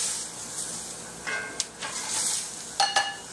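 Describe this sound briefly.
New York strip steak sizzling in a hot pan.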